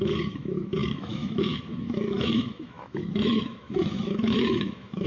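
Bull elk calling with its mouth open: a loud, coarse call broken into a rapid series of pulses, about two a second.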